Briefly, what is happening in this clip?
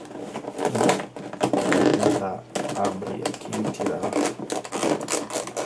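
Stiff clear plastic packaging being pulled and handled inside a cardboard box: irregular crinkling, rustling and clicking of the plastic inserts around the boxed statues.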